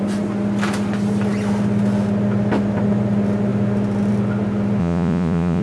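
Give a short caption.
Refrigerator running with a steady low hum.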